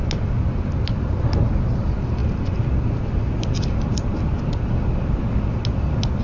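Interior running noise of an N700A Tokaido Shinkansen train at speed: a steady low rumble, with faint sharp ticks from the cabin scattered irregularly through it.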